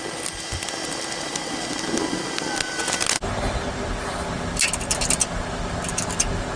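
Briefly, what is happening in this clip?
Front-panel push buttons of an Advantest R6142 programmable DC voltage/current generator being pressed.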